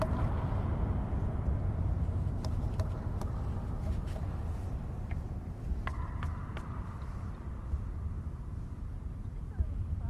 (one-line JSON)
{"title": "Havnevej, Struer, Danmark - at the door of the oil tank", "date": "2022-09-29 17:00:00", "description": "At the door of the oil tank, recorder head towards the inside of the tank, trying little impacts, vocalises etc. hear as well a conversation and speaking voices, laughters just outside of the door", "latitude": "56.49", "longitude": "8.61", "altitude": "2", "timezone": "Europe/Copenhagen"}